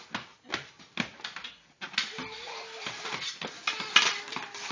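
Floor hockey sticks and ball clacking and tapping on a hard floor in irregular knocks, with a louder hit about four seconds in.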